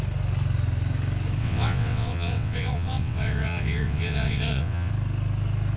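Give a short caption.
Four-wheeler (ATV) engine running at a steady pace while riding, a low even drone throughout, with a man's voice talking over it at intervals.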